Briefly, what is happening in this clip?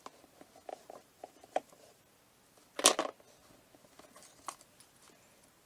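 Tabletop handling noise from working play dough by hand.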